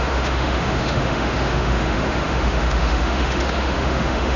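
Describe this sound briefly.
Steady outdoor background noise: a low, uneven rumble with a general hiss and a few faint high chirps.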